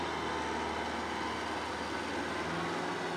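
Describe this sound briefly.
Kubota M6040SU tractor's diesel engine running steadily under load as it pulls a rotary tiller through wet paddy mud.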